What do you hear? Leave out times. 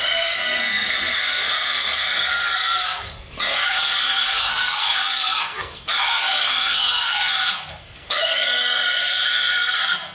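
A young boar squealing loudly in distress while held down for castration.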